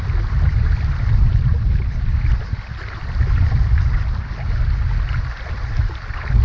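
Strong wind buffeting the microphone in gusts, a low rumble that surges and eases and is strongest near the end, over the steady hiss of a shallow creek running over stones.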